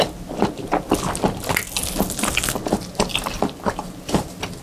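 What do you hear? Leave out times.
Close-miked mouth sounds of a person biting and chewing raw beef: a dense, continuous run of sharp smacks and clicks.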